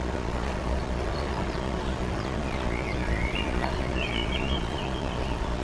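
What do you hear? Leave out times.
Garden ambience: a steady low rumble with small birds chirping briefly a few times.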